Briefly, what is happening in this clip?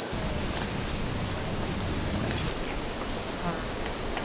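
Steady insect chorus in tropical forest.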